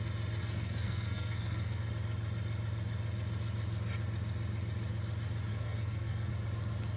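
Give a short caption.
Diesel locomotive engines running under power with a steady deep drone that holds one pitch throughout, as a loaded gravel hopper train pulls out.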